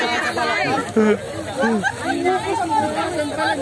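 People talking at once: overlapping chatter of a group, several voices over one another.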